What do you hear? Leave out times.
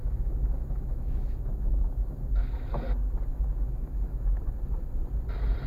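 Steady in-cabin rumble of a car driving slowly over broken, potholed asphalt, with road noise and occasional knocks and rattles.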